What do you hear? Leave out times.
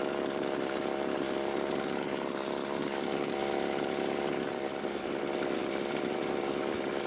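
Homelite two-stroke chainsaw cutting through a wild cherry log at full throttle.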